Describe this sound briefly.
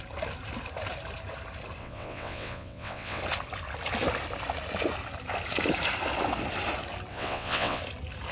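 Pond water sloshing and trickling as a cast net is hauled in through the shallows.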